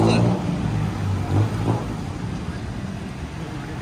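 Street traffic: a motor vehicle's engine running close by, its hum easing off about one and a half seconds in, over a steady road noise.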